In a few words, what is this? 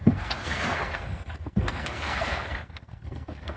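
water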